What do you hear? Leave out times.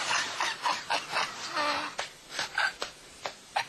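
Stifled laughter from men: short, breathy snickers in quick, irregular bursts, with a brief voiced chuckle or two.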